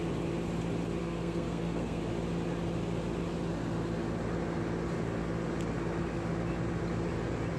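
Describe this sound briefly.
Steady low machine hum with a constant drone that does not change in pitch or level.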